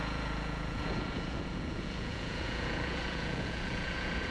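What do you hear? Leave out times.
Wind buffeting on the microphone of a moving vehicle.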